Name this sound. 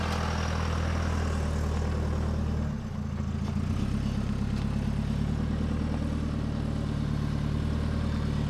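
ute engine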